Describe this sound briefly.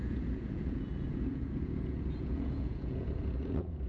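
On-board motorcycle engine.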